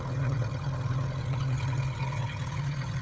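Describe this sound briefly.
Mitsubishi Pajero's 4G54 2.6-litre four-cylinder engine, running with no exhaust fitted.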